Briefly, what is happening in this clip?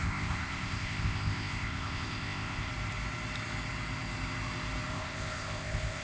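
Boom truck's engine running steadily, driving the hydraulics of its knuckle-boom crane as it moves a load: a low rumble with a few steady whining tones over it.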